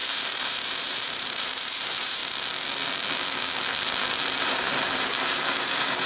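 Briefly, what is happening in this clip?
MIG welder's arc running steadily on steel rebar, in two long welds.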